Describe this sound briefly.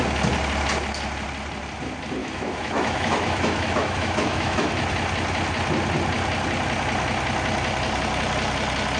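Mercedes-Benz 917 truck's inline diesel engine idling steadily with its valve cover off, after its valves have been adjusted.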